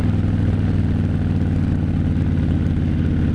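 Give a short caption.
Harley-Davidson V-twin motorcycle engine running at a steady cruise.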